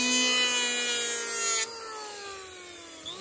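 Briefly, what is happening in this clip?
Makita electric hand planer running over redwood boards, shaving off dried glue. Its motor whine dips in pitch as the blades bite.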